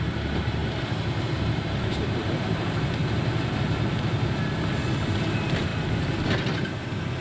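Steady rumble of engine and road noise heard from inside a moving vehicle, with a couple of faint clicks about five and a half and six and a half seconds in.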